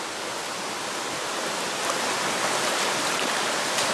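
Steady rushing of a shallow, rocky trout stream, with a few faint splashes around the middle and near the end.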